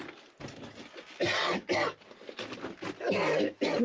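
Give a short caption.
A man coughing and clearing his throat in a few short bursts.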